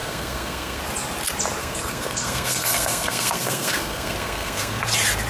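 Glossy brochure pages in a binder being handled and turned: paper rustling in short swishes with a few light clicks and taps, the sharpest about halfway through.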